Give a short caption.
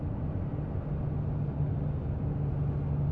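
Heavy trucks climbing the mountain road pass close by an open truck-cab window.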